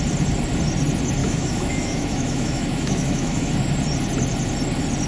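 Freezing rain falling steadily, an even hiss with a constant low noise beneath it.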